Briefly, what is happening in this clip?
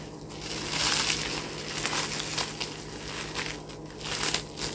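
Plastic cling film crinkling and rustling in irregular bursts as hands open it around a ball of fufu and pull pieces off.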